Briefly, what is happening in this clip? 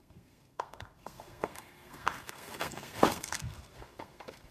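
Hydraulic hoses and fittings being handled by hand: irregular clicks and light knocks.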